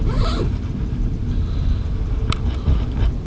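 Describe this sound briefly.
Wind buffeting an outdoor action-camera microphone as a steady low rumble, with occasional rustles and scrapes from the wearer's bag and movement as he walks.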